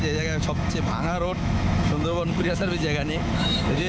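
Voices talking over the steady low running of an auto-rickshaw's engine, heard from inside its open cabin in traffic.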